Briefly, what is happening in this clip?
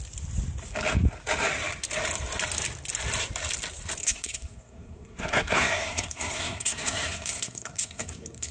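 A plastic scraper scrapes encrusted zebra mussel shells off a pontoon tube, making a dense crunching and crackling of shells breaking loose.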